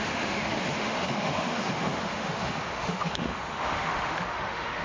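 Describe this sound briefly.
Tatra trams running along the track: a steady rumble and rattle of steel wheels on rails, with clickety-clack over rail joints. A faint rising whine comes in late on.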